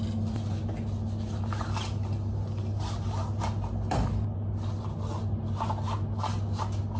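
Fabric rod cover rustling and rubbing as a fishing rod is slid into it, in scattered soft strokes with a louder swish about four seconds in, over a steady low hum.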